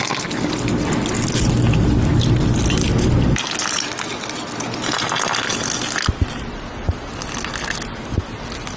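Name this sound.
watering can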